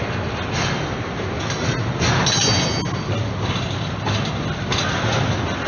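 Double-stack container train's well cars rolling past, steel wheels running on the rails, with a brief high squeal about two seconds in.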